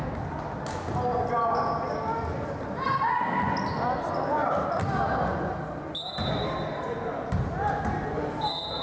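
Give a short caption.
Basketball bouncing and players' feet on a hardwood gym floor during a game, with voices shouting and calling out, all echoing in a large hall.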